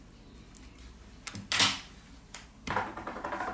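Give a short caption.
Plastic pry tool working under a smartphone battery to free it from its adhesive: scattered sharp clicks and taps, a short scrape.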